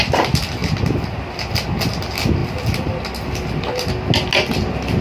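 Hands opening small plastic toy packaging: light rustling with scattered clicks, two sharper ones about four seconds in.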